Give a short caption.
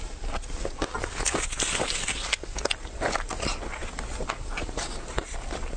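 Close-miked eating sounds of soft cream cake: a dense run of wet mouth clicks and smacks while chewing, with a plastic spoon scraping and digging through the cake.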